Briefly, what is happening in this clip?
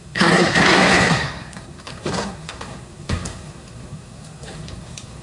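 Handling noise on an asphalt-shingled roof: scattered clicks, taps and scraping as a hole is marked out around a short piece of mast.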